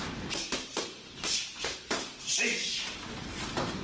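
Boxing gloves smacking focus mitts in a fast punch combination: about five sharp slaps within the first two seconds, with a couple of short breathy hisses between strikes.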